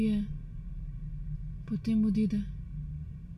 judge tower, Maribor - poem
reading performance with found objects - glass bowls - voice